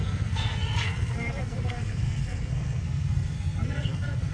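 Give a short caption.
Vehicle engines running with a steady low rumble. After an abrupt cut, street traffic sound takes over.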